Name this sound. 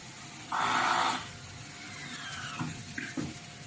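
cordless drill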